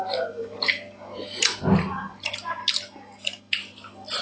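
Close-miked eating sounds: people chewing and smacking their lips while eating rice and curry with their hands, a run of short wet clicks and smacks, with one dull low thump about two seconds in.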